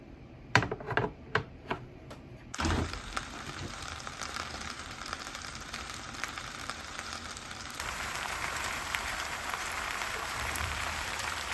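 A few sharp clicks and a knock, then bibimbap of beef, vegetables, kimchi and egg sizzling steadily in the deep pan of an Iris Ohyama electric hot plate as it heats up, the sizzle growing fuller about seven and a half seconds in.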